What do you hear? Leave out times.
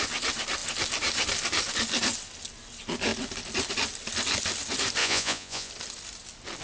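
Small toothed saw blade rasping back and forth across a thin dried bamboo branch, cutting it off flush at the node.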